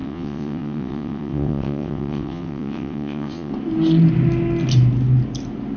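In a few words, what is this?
food handling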